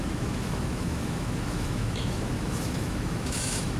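Steady room noise of a classroom, a low hum with hiss, with a faint click about two seconds in and a short hiss near the end.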